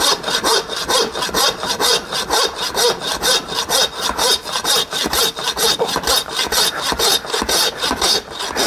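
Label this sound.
bone saw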